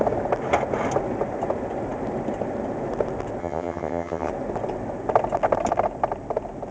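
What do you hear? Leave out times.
In-cab sound of a 1987 Ford Ranger pickup with its 2.9 L Cologne V6 driving on the highway: steady engine and road noise with frequent short rattles and knocks from the cab.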